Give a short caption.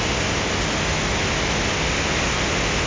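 Heavy rain pouring onto pavement and a wet road, a steady dense hiss.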